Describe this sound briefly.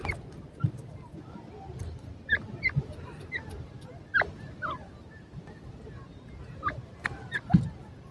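Grey francolins foraging, giving faint, scattered short chirps among light ticks and clicks.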